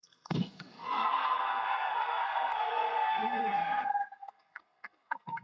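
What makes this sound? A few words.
badminton shout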